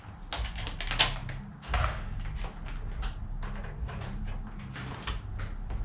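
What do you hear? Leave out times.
Hand tools and metal engine parts clinking and knocking as a 1999 GMC Suburban's engine is taken apart.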